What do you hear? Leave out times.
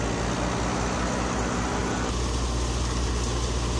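Massey Ferguson 375 tractor's four-cylinder diesel engine running steadily under load while driving a wheat thresher.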